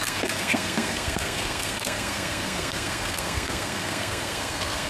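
Fish scales being scraped off against the blade of a boti, the curved Bengali fish-cutting knife. It makes a run of sharp scratchy clicks, thickest in the first second and scattered after that.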